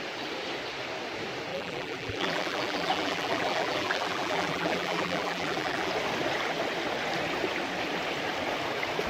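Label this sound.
stream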